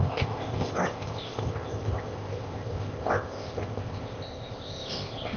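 A dog gives a few short, sharp barks spread through the stretch, the loudest a little past the middle.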